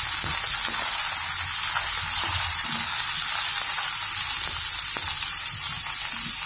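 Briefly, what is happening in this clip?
Thick fish pieces shallow-frying in oil in a nonstick pan, giving a steady high sizzle. Scattered short clicks and scrapes come from a metal slotted spoon turning and pressing the fish against the pan.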